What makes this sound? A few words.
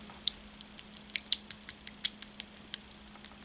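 brush in bowl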